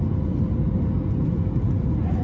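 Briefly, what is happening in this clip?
Loud, steady cabin noise of a Boeing 737 MAX 8 climbing after takeoff: the CFM LEAP-1B engines and airflow, heard from a window seat over the wing, with a steady hum tone over the rumble.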